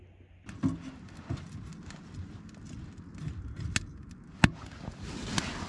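Kindling catching in a small metal wood-burning tent stove: crackling, with sharp snaps and knocks of sticks being handled, the loudest about two thirds of the way in, and a rising rush of flames from about four and a half seconds in.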